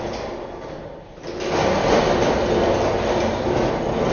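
Tool rack cart rolling on its caster wheels across a concrete floor: a steady rolling rumble that starts about one and a half seconds in.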